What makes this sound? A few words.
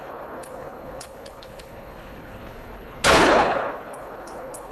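pistol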